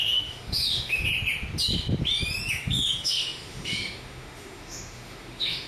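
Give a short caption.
Caged orange-headed thrush singing loudly in bursts of quick, varied phrases full of rough mimicked notes, with short pauses between bursts.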